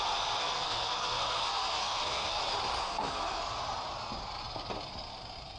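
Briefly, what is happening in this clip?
Corded angle grinder running at full speed.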